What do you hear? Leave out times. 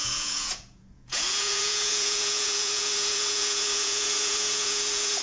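Cordless drill-driver motors running unloaded, likely the two compared.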